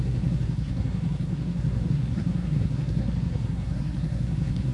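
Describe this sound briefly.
Yamaha MT-07's 689 cc parallel-twin engine breathing through an Akrapovič carbon full exhaust system, idling steadily with a low, even exhaust note.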